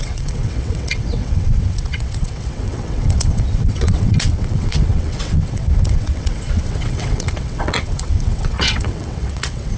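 Open wood fire under a pot of heating oil crackling, with scattered sharp pops over a steady low rumble.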